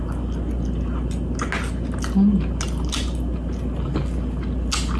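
A person chewing and biting food close to the microphone, with a few sharp clicks and a short hummed "mm" about halfway through.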